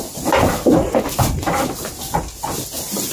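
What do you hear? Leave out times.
Goats crowding at a wooden grain feeder, with short goat calls and brief sharp sounds from the scrum.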